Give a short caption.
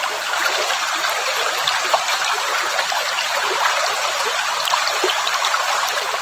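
Shallow stream running over rocks: a steady, light rushing and babbling with little deep rumble, and a few brief louder splashes.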